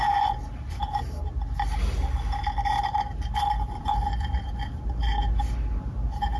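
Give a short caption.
Beadwork made of small seed beads being turned in the hands: soft, irregular clicks and rustles as the beaded triangles rotate against each other. A faint steady high tone runs underneath and grows louder with each click.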